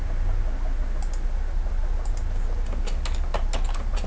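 Computer keyboard keystrokes: scattered clicks, a few in the first half and a quicker run near the end, over a steady low hum.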